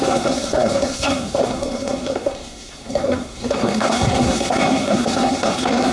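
Kitchen cooking sounds: food sizzling in a pan, with a utensil stirring and scraping and small clicks throughout. It goes quieter for a second or so midway, then picks up again.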